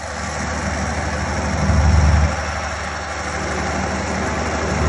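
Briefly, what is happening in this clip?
Old farm tractor engine running steadily.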